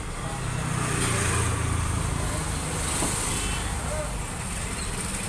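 Top-loading washing machine starting its spin cycle after draining: the ordinary belt-driven (non-inverter) motor runs with a quiet, steady hum that grows a little louder about half a second in as the drum gets up to speed.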